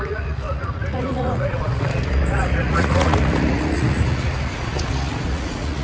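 A passing car: its engine sound swells and fades about two to four seconds in. Faint voice-like sounds come early on.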